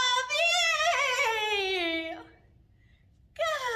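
A woman's high, drawn-out wordless vocal sound, wavering and then sliding down in pitch over about two and a half seconds, imitating a rocket blasting off at the end of a countdown. After a pause of about a second, a shorter vocal sound falls in pitch near the end.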